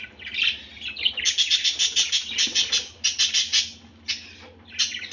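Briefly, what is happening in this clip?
A flock of budgerigars chattering and chirping.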